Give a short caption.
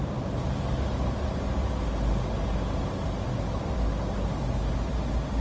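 Steady low rumble of a car idling while stopped, heard from inside the cabin, with a faint steady hum.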